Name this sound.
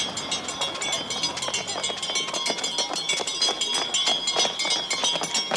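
school bell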